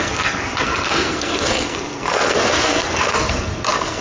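Hands scraping and rustling in loose garden soil while pulling weeds, in several short bursts with a sharper scrape near the end.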